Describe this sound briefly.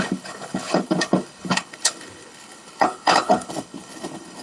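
Irregular small clicks and knocks of hands handling and working apart a thin metal LED floodlight case, in several short clusters.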